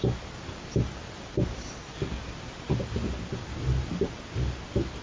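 Small waves slapping against a boat's hull: an irregular series of low, dull thumps, the loudest about a second and a half apart early on.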